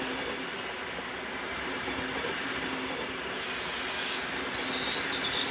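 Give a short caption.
PKP Intercity ED250 Pendolino electric multiple unit rolling past along the platform: wheels on rail with a steady hum and a high whine.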